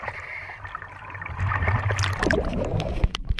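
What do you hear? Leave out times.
A low, steady boat-engine hum, broken by three short higher-pitched bursts.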